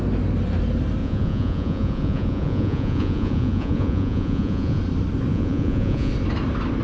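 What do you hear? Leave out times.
A heavy diesel engine of earthmoving machinery running steadily with a constant low hum.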